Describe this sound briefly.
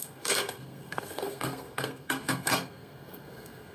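Small clicks and knocks of a half-disassembled Haibo Origin 1 baitcasting reel being handled and set down.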